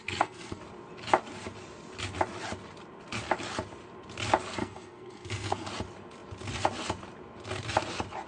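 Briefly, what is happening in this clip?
Chef's knife slicing a wedge of green cabbage into thin strips on a plastic cutting board: a crisp crunch and a knock on the board with each cut.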